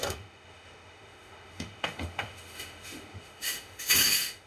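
A metal saucepan set down on a gas stove's burner grate with a clank, then a few light knocks, and a louder scraping clatter about four seconds in as the pan is shifted into place.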